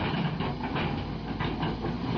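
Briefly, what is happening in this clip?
Diesel engine of a SANY SY225 crawler excavator running steadily.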